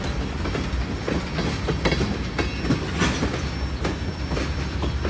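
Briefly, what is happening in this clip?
Freight train tank cars rolling past: a steady rumble of wheels on rail with a running clickety-clack of wheel clicks and a few faint high wheel squeals, slowly getting quieter.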